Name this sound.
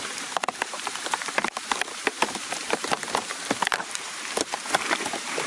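rain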